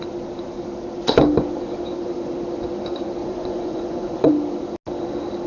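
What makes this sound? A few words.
device parts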